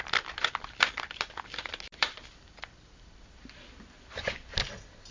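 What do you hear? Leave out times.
Keyless chuck of a power drill being twisted tight by hand to grip a thin steel wire.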